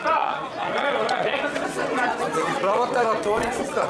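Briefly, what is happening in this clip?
Several people talking over one another in Bulgarian, close to the microphone: spectators' chatter in the stands.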